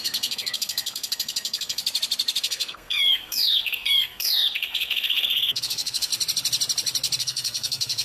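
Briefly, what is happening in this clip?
Songbird tutor recording of harsh, rough calls: fast rattling trills and chattering runs of high-pitched notes.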